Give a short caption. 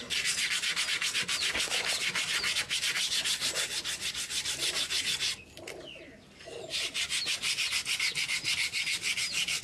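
Sandpaper rubbed rapidly back and forth along a wooden axe handle, in long runs of fast strokes with two short pauses.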